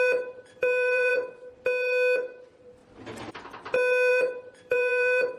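Ceiling smoke alarm sounding: loud beeps about half a second long, three in a row a second apart, a pause, then three more. This is the three-beep temporal pattern used as the fire evacuation signal.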